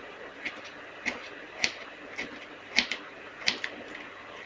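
Kitchen knife slicing fresh pineapple into small pieces on a wooden cutting board: light, sharp taps as the blade cuts through and meets the board, irregular, about two a second.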